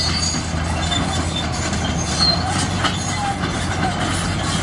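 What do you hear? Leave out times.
Crawler bulldozer at work.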